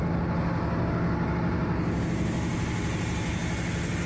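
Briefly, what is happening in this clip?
Loud, steady drone of running diesel machinery in a ship's engine room.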